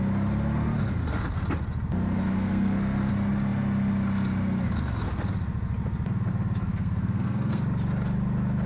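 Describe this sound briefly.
Kawasaki Brute Force 750i ATV's V-twin engine running under load as the front plow blade pushes snow, its note rising and falling repeatedly with the throttle.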